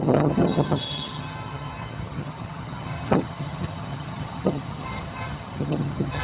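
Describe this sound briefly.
Wind buffeting the microphone.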